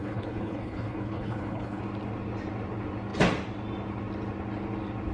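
A steady low mechanical hum from a household appliance motor, with one sharp tap or knock about three seconds in.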